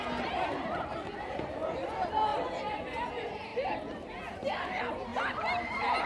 Teenagers being teenagers. Sometimes playing the tuning fork sculptures, which are a sound installation in the big square.
29 September 2022, 19:07